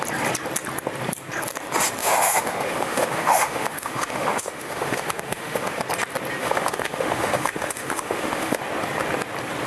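Close-miked biting and chewing of a pink-coated ice cream bar, the frozen shell crackling and crunching in many short, irregular snaps.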